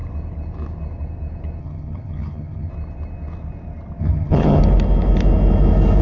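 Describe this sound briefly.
Diesel-electric freight locomotives running close by: a deep rumble with a steady low pulse that slowly fades.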